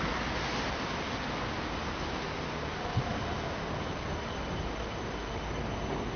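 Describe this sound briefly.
Traffic on a wet city street.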